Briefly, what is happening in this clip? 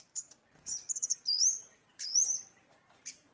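Caged kemade songbird chirping rapidly in short, high twittering runs with quick up-and-down glides, broken by brief pauses, with scattered light clicks.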